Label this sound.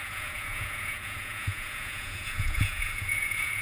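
snow sliding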